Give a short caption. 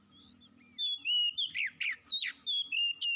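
Oriental magpie-robin (kacer) singing.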